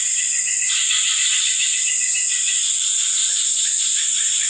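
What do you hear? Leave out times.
Insects chirring: a steady high-pitched drone throughout.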